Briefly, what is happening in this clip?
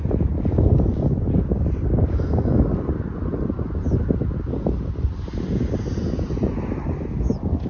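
Wind buffeting the microphone: a loud, uneven low rumble that gusts and flutters.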